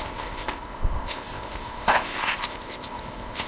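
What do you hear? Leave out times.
Plates and metal serving trays being set down on a cloth-covered floor.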